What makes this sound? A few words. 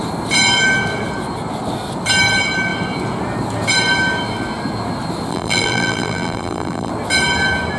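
locomotive bell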